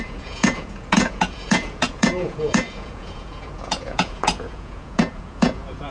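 Hand hammer striking a hot railroad spike on an anvil, forging it, at about two blows a second with a short pause about two and a half seconds in. Each blow is a sharp metallic strike with a brief ring.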